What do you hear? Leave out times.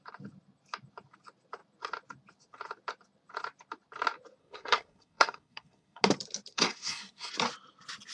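Screwdriver working at the small screw that holds a 1:32 plastic-and-metal Tumbler Batmobile model to its box base.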